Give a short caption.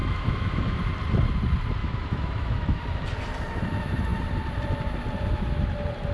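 Metroboard electric mountainboard riding on asphalt: its motor drive gives a high whine that falls slowly in pitch as the board eases off, over a steady low rumble of the pneumatic wheels rolling on the pavement.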